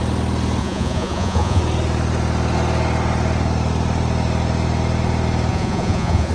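Craftsman II garden tractor's engine idling steadily while its electric linear actuator runs to lower the sleeve hitch.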